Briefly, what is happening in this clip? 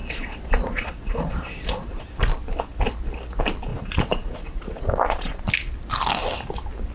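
Churros being bitten and chewed, a dense, irregular run of crisp crunches.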